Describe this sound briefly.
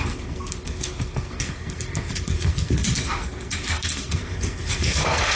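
A small dog's claws skittering and clicking on a hard vinyl floor as it scrambles after a laser pointer dot. The clicking comes in bursts of rapid taps, with short lulls between them.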